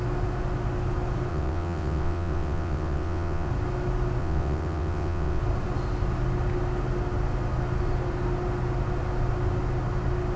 Krematorium Baumschulenweg, Berlin - machine drone from inside
Berlin, cemetery / crematorium Baumschulenweg, drone heard at the basement, at a metal door, coming from inside
(Sony PCM D50, Primo EM172)